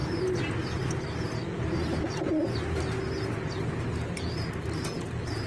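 Domestic pigeons cooing, with one louder low coo about two seconds in. Faint, thin, high chirps repeat throughout.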